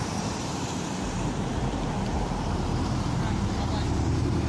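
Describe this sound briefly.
Road traffic circling a roundabout: car and truck engines humming and rising and falling as vehicles pass, with tyre noise.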